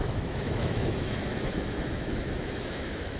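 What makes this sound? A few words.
surf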